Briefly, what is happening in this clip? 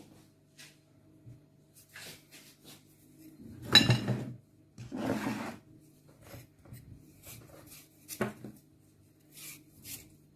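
Kitchen knife peeling a raw potato: many short scraping and cutting strokes against the skin, mixed with knocks of a plastic bowl and dishes handled on the counter.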